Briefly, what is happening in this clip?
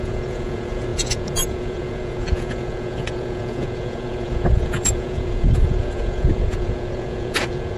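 Stick arc welding in short runs.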